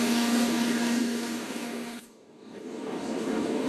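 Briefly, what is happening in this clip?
CNC router running: a steady high-pitched hum from the spindle over a dense hiss.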